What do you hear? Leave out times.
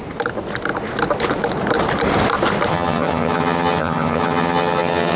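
Strong storm wind buffeting the microphone.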